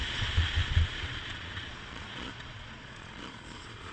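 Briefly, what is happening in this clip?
Suzuki RM250 two-stroke motocross engine heard onboard, revving up and backing off repeatedly as the bike rides the track, with a heavy rumble of wind and bumps on the microphone.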